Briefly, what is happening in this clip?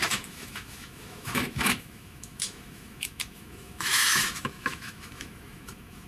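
A thin plywood sheet sliding and being handled on a cutting mat, with a ruler set down on it: two brushing swishes.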